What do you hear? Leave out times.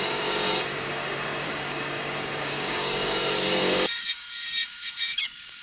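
Sealey 200 mm bench grinder running, its wire wheel brushing grime and rust off steel heater control cable ends. It comes in several short stretches that change abruptly.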